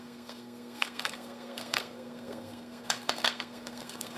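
Scissors snipping and being handled while trimming a parachute suspension line: light, sharp clicks in small clusters about a half, one and a half and three seconds in, over a faint steady hum.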